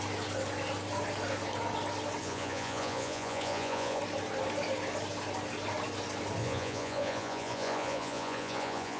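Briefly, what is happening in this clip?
Glossy slime being stretched, folded and pressed by hand, giving a steady soft wet, sticky crackle.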